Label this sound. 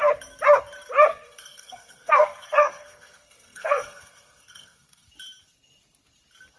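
dog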